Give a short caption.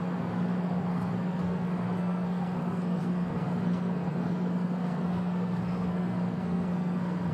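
Recorded airplane cabin noise: a loud, steady rushing drone with a strong constant low hum from the aircraft in flight.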